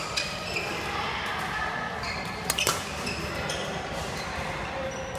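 Badminton rackets striking a shuttlecock in a doubles rally: a few sharp smacks, two near the start and a close pair a little before halfway. Short high squeaks from court shoes on the mat come between the hits.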